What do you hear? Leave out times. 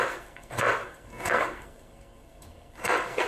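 Kitchen knife cutting a carrot on a plastic cutting board.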